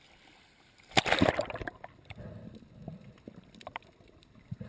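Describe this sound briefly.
Sea water splashing and gurgling around a waterproof camera.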